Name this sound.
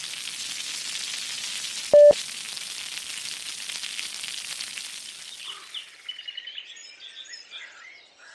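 water, bird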